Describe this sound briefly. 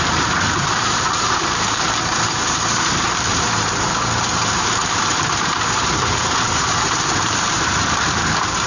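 Tractor engine running steadily under load while a Kellfri WKL180 flail mower head chops through willow brush and tall grass, a dense steady cutting noise over the engine.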